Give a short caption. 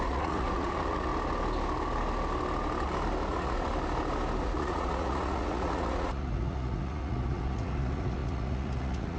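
Diesel engine of farm machinery running steadily.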